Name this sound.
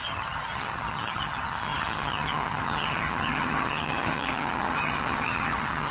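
chick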